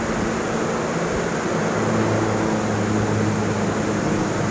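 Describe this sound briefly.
Steady roadside noise.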